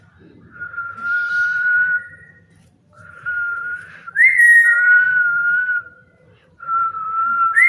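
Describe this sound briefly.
A quick run of about a dozen sharp clicks.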